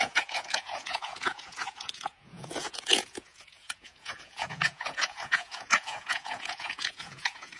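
Giant panda biting and chewing a chunk of raw pumpkin: rapid, irregular crunching, with a couple of short pauses.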